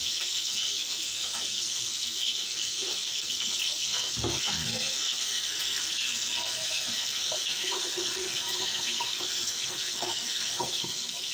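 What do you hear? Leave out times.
Hamburger patties sizzling in a skillet on an electric stove burner, a steady frying hiss.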